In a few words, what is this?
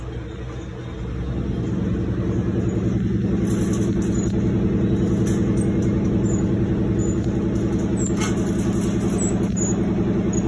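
marmoset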